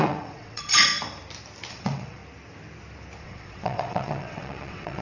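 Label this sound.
dough patting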